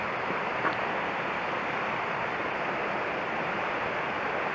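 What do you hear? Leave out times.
Steady rushing of a shallow mountain stream and water spilling over a small concrete weir, with a few faint ticks.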